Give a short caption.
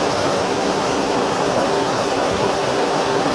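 River water rushing through a dam's row of open sluice gates and churning white below them: a steady, loud rush of falling water.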